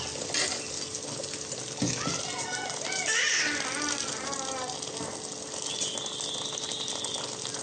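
Water pouring in a steady stream from a kettle into a pot of chicken in tomato sauce. A person's voice is heard briefly, loudest about three and a half seconds in.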